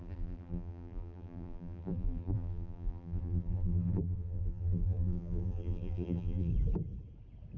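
Wind buffeting the microphone over water swishing along the hull of a Hobie pedal kayak under way, with a few light knocks. The rumble drops and grows quieter about six and a half seconds in.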